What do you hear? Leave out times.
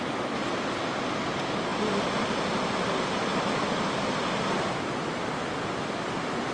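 Gullfoss waterfall's steady rush of falling water.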